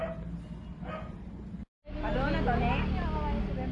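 A young girl giving two short yelping cries. After a brief break, several overlapping voices chatter.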